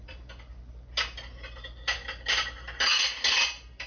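Metal kitchenware clattering off-camera: a few faint clicks, then a run of louder clinks and scrapes that is loudest near the end.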